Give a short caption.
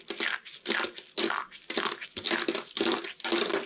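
Dry soap curls crushed and crumbled in the hands.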